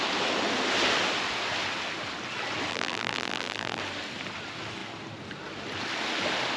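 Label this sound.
ocean waves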